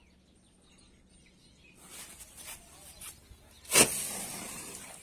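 Standard Fireworks 'Mine of Serpent' ground firework going off: its fuse sputters and hisses from about one and a half seconds in, then one sharp bang, the loudest sound, followed by hissing and crackling that fades as the burning pellets scatter.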